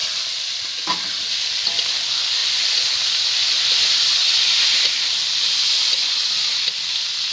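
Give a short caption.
Boiled squirrel meat sizzling in spice paste in a hot wok as it is stir-fried, with a spatula scraping through it and a few knocks of the spatula against the pan.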